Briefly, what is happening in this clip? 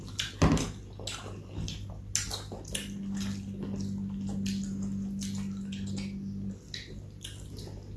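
Close eating sounds: many short wet clicks and smacks of chewing and of fingers mixing rice and fish on a plate. A low steady hum comes and goes underneath.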